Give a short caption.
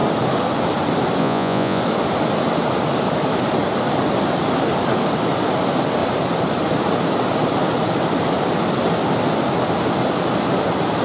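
Fast whitewater creek rushing over rocks, a steady, unbroken rush of water.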